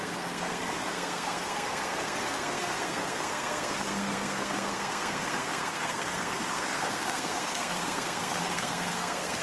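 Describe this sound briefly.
Ornamental fountain water splashing steadily into its stone basin, a continuous even rush.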